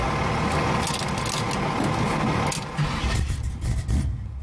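Chevrolet 454 big-block V8 running, a steady low rumble heard from inside the car, with several sharp clicks in the first three seconds.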